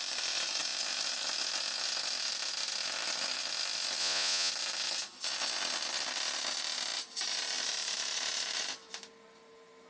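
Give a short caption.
MIG welding arc crackling steadily as a bead is laid.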